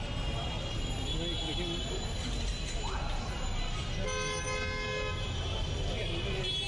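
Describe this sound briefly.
Busy street noise with people talking and traffic.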